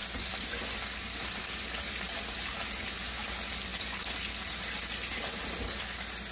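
Steaks frying in hot oil in a pan on a stovetop burner: a steady sizzling hiss with scattered small pops and crackles.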